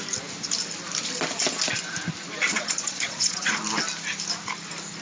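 A West Highland white terrier and a wire-haired fox terrier puppy at play: short whimpers and yips among many quick clicking and scuffling noises.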